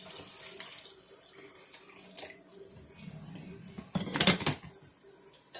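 Zucchini pancake frying in a nonstick pan, a steady sizzle with a few light clicks of utensils and a louder burst of noise about four and a half seconds in.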